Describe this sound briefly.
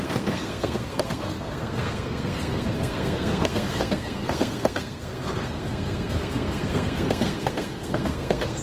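Loaded ethanol tank cars of a freight train rolling past, their wheels clacking over the rail joints and crossing.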